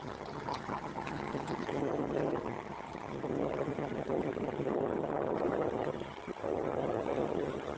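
Air New Zealand Boeing 787-9 passing low overhead on landing approach: steady jet engine noise that swells and eases, mixed with wind buffeting the microphone.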